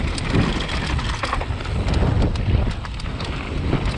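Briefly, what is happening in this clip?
Wind buffeting the action camera's microphone as a mountain bike rolls fast down a dry gravel trail, with the crunch of tyres on loose gravel and frequent clicks and rattles from the bike over bumps.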